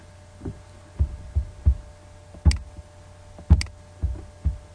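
Computer mouse clicks and low thumps, about ten at irregular intervals, over a faint steady electrical hum.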